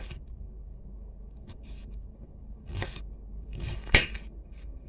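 Kitchen knife cutting zucchini into cubes on a cutting board: about half a dozen irregular cuts, the loudest a sharp knock of the blade on the board about four seconds in.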